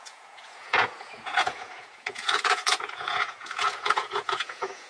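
A knife working an abalone out of its shell: a sharp click about a second in, then quick runs of scraping and clicking of the blade against the hard shell.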